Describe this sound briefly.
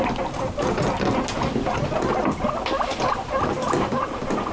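Guinea pigs biting and chewing strips of raw carrot and bell pepper held out by hand: a quick, irregular run of short crunches and clicks.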